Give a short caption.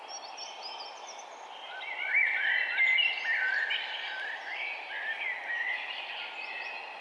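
Small birds chirping busily over a steady background hiss.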